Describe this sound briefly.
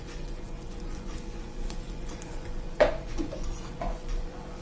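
Silicone spatula stirring thick cake batter in a glass bowl, soft and faint.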